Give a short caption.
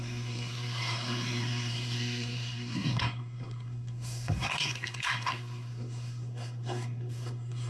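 Caulk gun in use on door trim.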